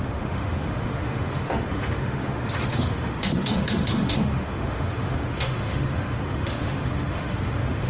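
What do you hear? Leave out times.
Big stockpot of paitan broth worked with a wooden paddle and a wire spider strainer over a steady kitchen rumble from the boiling pot.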